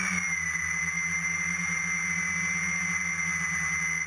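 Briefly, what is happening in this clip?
Walkera QR X350 Pro quadcopter's electric motors and propellers running at close range.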